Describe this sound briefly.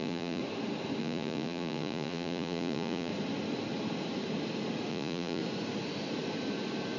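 Steady cabin noise of a Boeing 737 airliner in flight, heard from inside the cabin.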